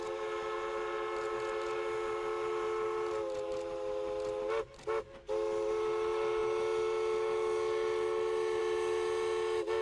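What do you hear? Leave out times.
East Broad Top narrow-gauge steam locomotive No. 16 blowing its multi-tone steam whistle, a chord of several notes, as it approaches a road crossing.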